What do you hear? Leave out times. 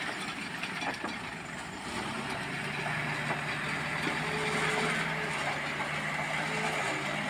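Diesel engine of a backhoe loader running and revving up and down repeatedly as it scoops, carries and dumps earth, with other earthmoving machines running in the background.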